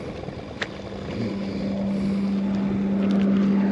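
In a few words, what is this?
boat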